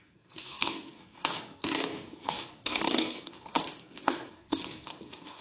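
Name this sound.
spoon and bowl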